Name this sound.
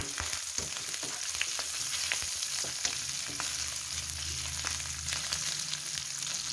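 frying food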